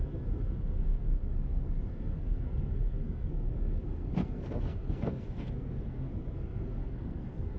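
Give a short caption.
Car interior noise while driving on a snowy road.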